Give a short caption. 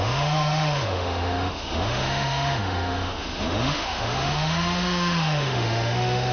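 Two-stroke chainsaw cutting wood under load, its engine pitch repeatedly sagging as the chain bites and rising again as it frees up.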